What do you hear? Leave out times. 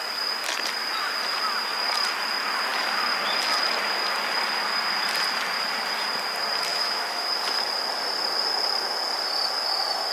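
Crickets and other insects singing steadily: one continuous high trill over a softer insect haze.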